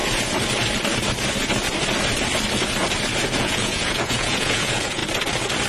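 Hail and heavy rain drumming on a car's roof and windshield, heard from inside the car: a dense, steady clatter of many small hits.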